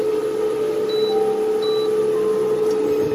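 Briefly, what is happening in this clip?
Steady hum with one constant tone.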